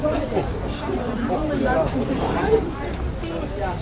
Bergisch Gladbach, Konrad-Adenauer-Platz, Wochenmarkt
17 July 2010, 12:18